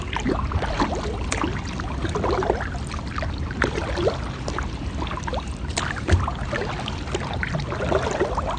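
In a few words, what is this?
kayak paddle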